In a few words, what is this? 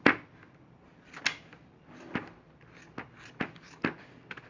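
book pages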